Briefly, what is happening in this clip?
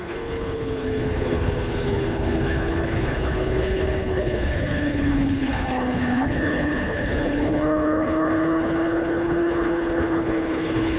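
2022 BMW S1000RR's inline-four engine at full race revs, heard from on board.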